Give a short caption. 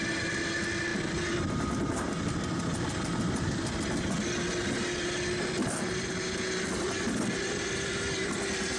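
Wheeled summer-toboggan sled running fast down a stainless-steel trough: a loud, continuous rolling rumble from the track, with a faint whine that drifts slowly in pitch.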